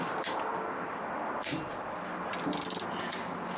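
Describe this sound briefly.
A socket ratchet wrench working bolts in an engine block, with short runs of ratchet clicking and single sharp metal clinks of the tool against the block.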